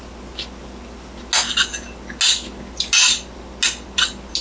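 Cutlery clinking against dinner plates during a meal: about seven short, sharp clinks, starting about one and a half seconds in, one of them a little longer.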